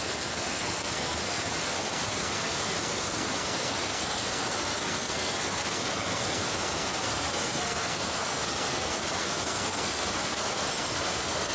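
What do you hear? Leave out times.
Rushing river water.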